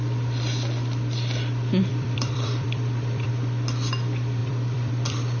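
Metal chopsticks clicking and scraping against a ceramic bowl as noodles are stirred and picked up, a few sharp clicks at uneven intervals, with a short slurp of noodles at the start and one soft thump about two seconds in. A steady low hum lies underneath.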